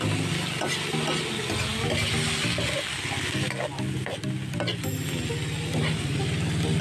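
Chopped kibit meat sizzling as it fries in oil in a metal wok, stirred and scraped with a metal ladle that clicks against the pan.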